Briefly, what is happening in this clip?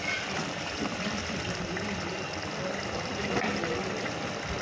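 Tomato and onion masala simmering in a pan, a faint steady bubbling and sizzling.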